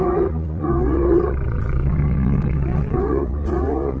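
Spotted hyenas calling: short, high calls that bend up and down in pitch, a few near the start, again about a second in and once more after three seconds, over a steady low growl.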